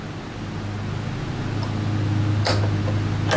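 Two sharp clicks from the front-panel knobs of a Johnson Viking Ranger II tube transmitter as the rotary band switch is turned to the next band, over a steady low hum.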